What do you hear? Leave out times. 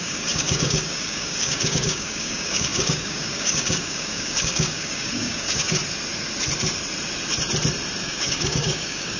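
Richpeace CNC leather perforating machine at work, its needle head punching patterns of small holes in leather.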